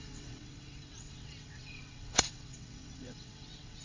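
A golf ball struck with a nine iron from the fairway: one sharp club-on-ball click about halfway through.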